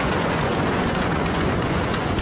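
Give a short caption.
Massive explosion close by.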